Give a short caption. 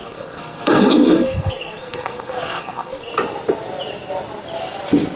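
Kitchen knife chopping shallots and garlic cloves on a wooden cutting board.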